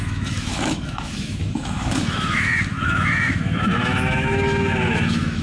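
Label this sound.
animal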